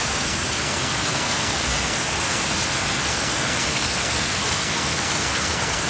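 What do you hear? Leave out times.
Heavy rain pouring steadily on garden foliage and a tiled patio, an even hiss.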